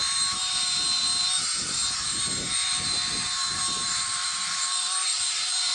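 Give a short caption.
Electric drill spinning a cloth buffing wheel against a car door handle.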